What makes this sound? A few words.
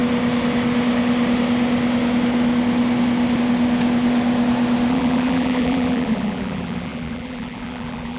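fire engine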